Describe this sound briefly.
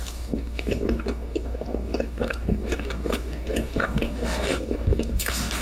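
Close-miked eating sounds of chocolate cake with whipped cream being chewed: soft, wet, sticky mouth sounds with many small irregular clicks and smacks.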